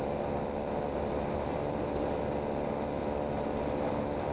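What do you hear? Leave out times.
SSR 125cc pit bike's single-cylinder four-stroke engine running under way at a steady cruise.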